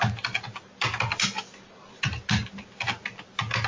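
Computer keyboard typing, faint: a few short clusters of key presses, about a second in, around two and a half seconds in, and near the end, as stock ticker symbols are entered.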